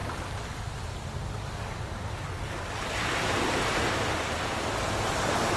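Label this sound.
waves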